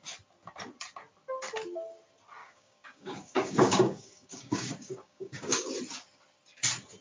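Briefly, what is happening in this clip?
Scattered clicks, knocks and rattles of equipment being handled while a microphone is plugged in and set up.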